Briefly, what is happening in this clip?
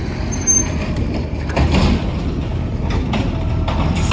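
Low, steady rumble of wind and handling noise on a handheld phone microphone carried while walking.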